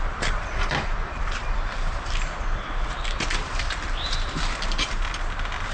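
Footsteps and a sharp knock as a person climbs onto the front of a fiberglass travel trailer, followed by scattered faint clicks and scuffs, over a low steady rumble.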